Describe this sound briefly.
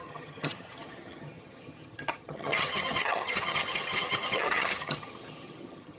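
Home sewing machine stitching in two short runs.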